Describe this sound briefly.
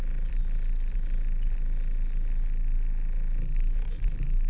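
Volkswagen T3 Syncro van's engine running low and steady, heard from inside the cab as the van crawls slowly off-road, with occasional light knocks from the body.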